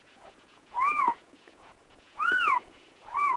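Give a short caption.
Newborn kittens mewing.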